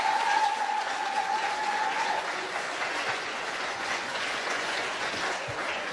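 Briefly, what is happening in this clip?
Audience applauding between songs at a live concert.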